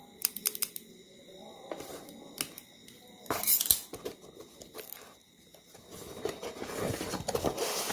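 Scissors snipping with a few sharp clicks at the packing tape on a cardboard box, then a short loud tear of tape, and near the end a longer stretch of rustling and crinkling as the box flaps and packaging are pulled open.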